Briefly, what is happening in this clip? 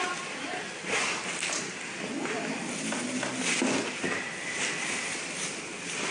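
Soft rustling and handling noises as a young lamb is lifted into a wooden box and set down on straw.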